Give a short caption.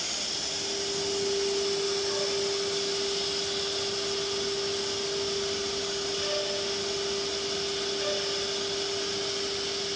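Pneumatic four-spindle CNC router running, with a steady whine from its spindle over the rushing hiss of its dust extraction.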